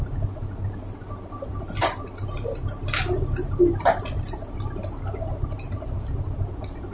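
Paintbrush flicking short grass strokes onto paper, heard as a few light ticks and taps, the clearest about one and a half and two and a half seconds in, over a steady low hum.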